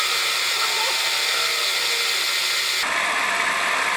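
Mini-lathe running with a steel cylinder block spinning in the chuck as a tool bit faces its end: a steady motor whine under a hiss of cutting. The sound changes abruptly about three seconds in.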